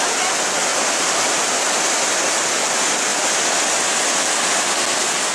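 Rushing water of a waterfall and its rocky stream, a steady hiss with no break.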